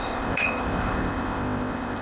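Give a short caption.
Small metal carburetor parts clinking as they are handled.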